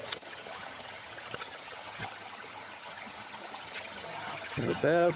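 Small rocky woodland stream babbling steadily over stones. Near the end a person's voice cuts in loudly for about a second.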